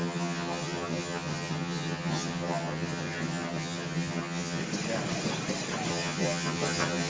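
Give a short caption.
1913 New Huber steam traction engine under steam, giving off a steady hiss of steam with a faint high steady tone and a faint regular beat.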